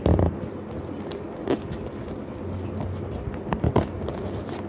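A sheet of paper being folded and creased by hand: scattered crinkles and light taps, with a louder rustle near the start.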